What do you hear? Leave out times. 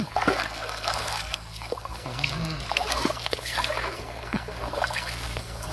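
Hands splashing and sloshing in shallow running water while groping along a muddy canal bed, over the steady trickle of the flowing stream. The splashes come in short, uneven bursts.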